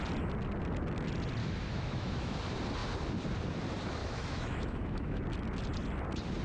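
Heavy wind buffeting the microphone of a camera riding on a moving vehicle: a loud, steady rumble with road noise underneath.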